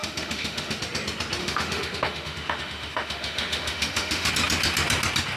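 Butcher's cleaver chopping beef on a wooden log block: a few sharp strikes about half a second apart, each with a short ring, over a steady, rapid rattling knock.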